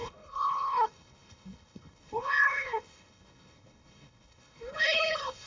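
Brown tabby cat meowing three times, about two seconds apart, each meow drawn out and rising then falling in pitch: a clingy cat calling for attention.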